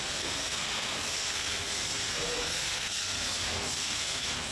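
Brooms and squeegees scrubbing a wet, soapy floor: a steady watery hiss with repeated swishes of the strokes.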